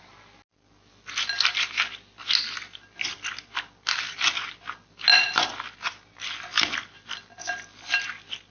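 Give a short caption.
Shredded raw potato and beaten egg being stirred and tossed with a wooden spoon in a glass bowl. The strands make wet, crisp rustling and squishing in irregular strokes, and now and then the spoon lightly clinks the glass.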